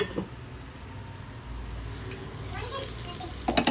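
Chicken shallow-frying in oil in a cast-iron skillet, muffled under a glass lid: a faint steady sizzle over a low hum, with a few light clicks about half a second in and a brief clatter about three and a half seconds in.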